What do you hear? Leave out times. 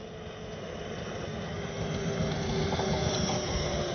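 Homemade 72 V, 3000 W electric go-kart motor whining, its pitch slowly falling as the kart eases off.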